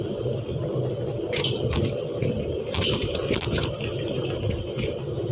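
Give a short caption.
Hot oil sizzling and bubbling around a potato naan deep-frying in a pan.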